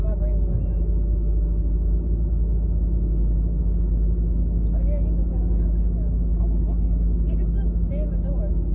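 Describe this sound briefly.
Steady low road and engine rumble of a car being driven, heard from inside the cabin.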